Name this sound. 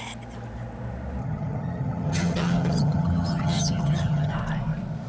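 whispering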